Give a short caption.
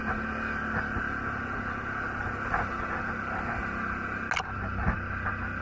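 ATV engine running under varying throttle as the quad works along a rough, rutted dirt trail, its pitch stepping up and down, with a few sharp knocks along the way.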